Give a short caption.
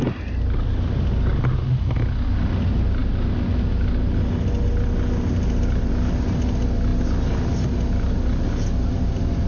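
Passenger hovercraft's engine and ducted propellers running loud and steady, heard from on board.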